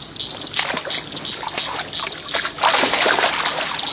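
Water splashing in a louder burst about three seconds in, with a smaller splash near the start, over insects chirping steadily in regular high pulses.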